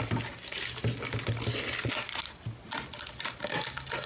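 Cardboard mailing tube being opened by hand: a run of irregular taps and scratches on the tube's end and crinkling of crumpled packing paper pulled from inside.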